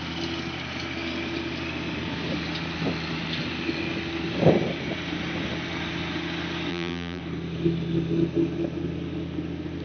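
A John Deere 1025R compact tractor's three-cylinder diesel engine running steadily, with a short knock about four seconds in.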